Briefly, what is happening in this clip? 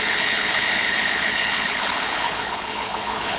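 Belt grinder running with a coil-spring steel punch blank pressed against the abrasive belt, grinding it to length. A steady high whine from the belt and motor over the hiss of the grinding.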